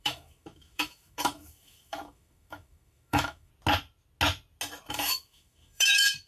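Hammer striking a steel punch or chisel in a series of about a dozen light, sharp metal-on-metal clinks, roughly two a second, with a louder, ringing blow near the end.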